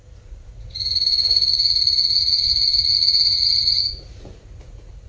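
A guinea pig chirping: one high, steady, trilling whistle of about three seconds, starting about a second in.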